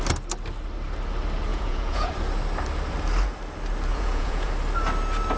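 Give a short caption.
Rotator wrecker's diesel engine running steadily.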